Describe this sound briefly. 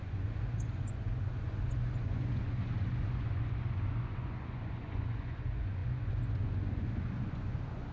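Wind rushing over the camera's microphone in the airflow of a tandem paraglider in flight: a steady low rumble that rises and falls slightly.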